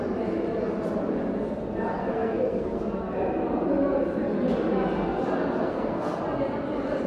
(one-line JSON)
{"title": "Rijeka, Croatia, Night Of Museums - Night Of Museums 2017 - MMSU", "date": "2017-01-27 20:15:00", "description": "Night Of Museums 2017 Rijeka", "latitude": "45.33", "longitude": "14.44", "altitude": "20", "timezone": "GMT+1"}